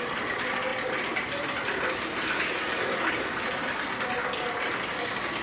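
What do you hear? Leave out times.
ULMA Galaxy stretch-film tray wrapping machine running: a steady mechanical hiss with light, irregular ticks, with faint voices in the background.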